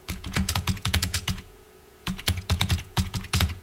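Typing on a computer keyboard: two runs of quick key clicks with a pause of under a second between them.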